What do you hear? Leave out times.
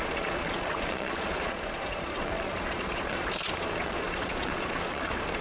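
Steady rush of running water from a mountain stream.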